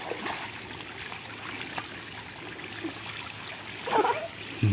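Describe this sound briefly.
Shallow stream water trickling over smooth rock slabs, faint and steady.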